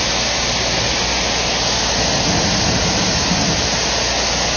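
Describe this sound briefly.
High-pressure spray wand of a self-serve car wash spraying water onto a car: a steady, loud hiss of water jet and spray.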